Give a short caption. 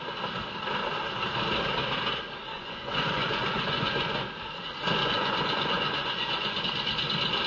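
JENZ HEM 593-R truck-mounted drum chipper running under load, chipping poplar logs fed in by its crane while chips blow out of the discharge spout. It is a steady, loud mechanical din.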